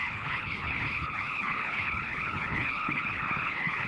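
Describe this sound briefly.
A nesting colony of burrowing parrots calling, a dense, steady chorus of many overlapping shrill calls.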